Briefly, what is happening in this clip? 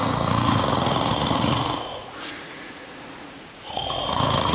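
A person imitating a wolf's snoring.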